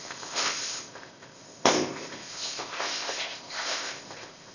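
Handling noises: a plastic-wrapped roll of headliner material rustling as it is handled on top of cardboard, with a sharp knock about two seconds in and another at the very end.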